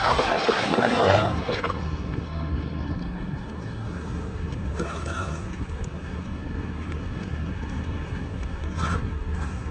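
Water rushing and splashing around an RC model boat's hull as it coasts off the throttle, dying away over about two seconds into gentle lapping and a steady low hum. A few short high-pitched calls sound a little later.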